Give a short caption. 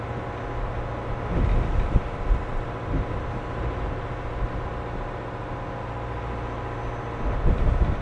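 Fishing boat's engine running with a steady drone and hum, with scattered knocks and thuds from gear on deck as a crewman works a fishing line.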